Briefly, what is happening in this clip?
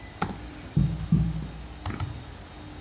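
A few scattered computer keyboard keystrokes typing into a search box.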